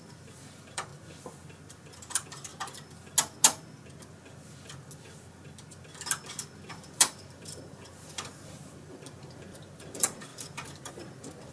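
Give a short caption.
Irregular light metallic clicks of a hand transfer tool and latch needles on a Brother KH585 knitting machine's needle bed as stitches are moved by hand.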